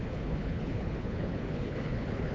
Neustadt-Nord, Cologne, Germany - trains at night
Köln, Schmalbeinstr. night ambience, trains of all sort pass here at night, but the cargo trains are most audible because of their low speed and squeaky brakes. it's the typical night sound in this area
(Sony PCM D50, DPA4060)